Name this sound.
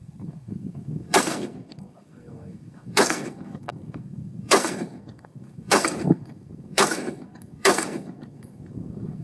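rifle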